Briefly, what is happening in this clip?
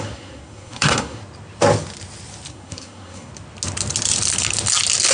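Two short sharp knocks.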